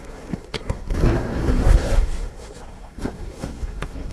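Water sloshing and splashing around a landing net as it is handled at the river surface, with a few short sharp knocks; a heavy thud about two seconds in is the loudest sound.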